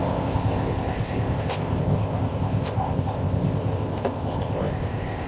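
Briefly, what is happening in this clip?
Steady running noise inside the cabin of a Taiwan High Speed Rail 700T electric train at cruising speed: a constant low hum over a rushing noise.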